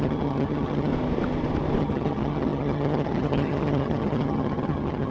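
Motorcycle running steadily at road speed, its engine a low steady hum under a constant rush of wind and road noise.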